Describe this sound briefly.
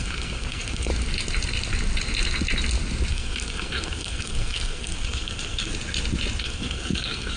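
Underwater ambience over a rocky reef: a steady crackle of many scattered clicks and pops over a low rumble of water.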